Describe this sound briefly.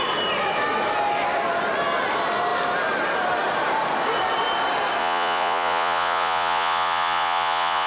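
Arena crowd cheering and shouting on the fighters: a steady, loud din of many voices, women's voices prominent among them.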